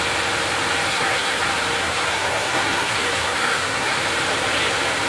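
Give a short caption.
Steady hum and rumble of a stopped passenger train idling at a station platform, constant in level, with faint voices in the background.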